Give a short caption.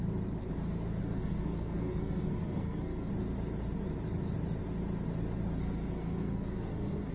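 Mercedes-Benz OM 457 LA inline-six diesel of an O-500MDA articulated bus running at a steady low engine speed.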